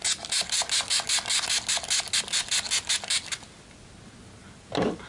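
Pump-mist setting spray bottle spritzed over and over in quick succession, a rapid run of short hissing sprays lasting about three and a half seconds as the pump is got going. Near the end, a brief soft sound and a single sharp click.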